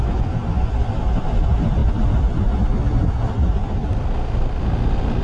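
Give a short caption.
BMW motorcycle engine running steadily under way, heard from an on-bike camera with heavy wind rumble on the microphone.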